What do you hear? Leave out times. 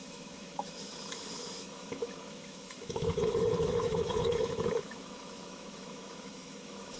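Scuba diver breathing through a regulator underwater.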